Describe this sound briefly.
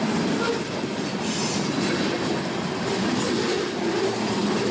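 Freight train of covered grain hopper cars rolling past close by: a steady, loud rumble of wheels on rail with irregular clacks as the wheels cross rail joints. The crossing's mechanical bells keep ringing under it.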